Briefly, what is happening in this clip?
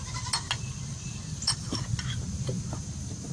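A bowl of food scraps being knocked and shaken out for chickens.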